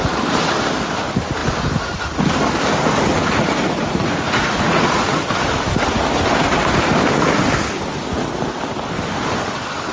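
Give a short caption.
Skis sliding and scraping over packed snow during a downhill run, with wind rushing over the microphone.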